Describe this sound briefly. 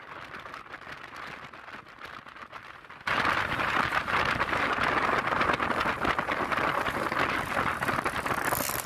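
Riding noise on a Yamaha Lexi scooter.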